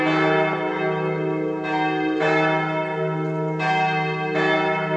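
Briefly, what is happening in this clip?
Church bells ringing together in a partial peal, only some of the tower's bells sounding.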